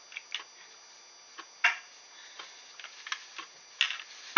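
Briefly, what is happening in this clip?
Small plastic toy snowmobile being handled.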